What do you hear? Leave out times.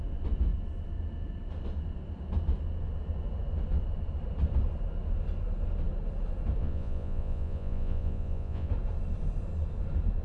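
Interior running noise of the Akechi 10 diesel railcar descending a grade on its holding (retarder) brake: a deep continuous rumble of wheels and running gear with a steady high whine that slowly drops in pitch as the car eases off, and occasional light clicks.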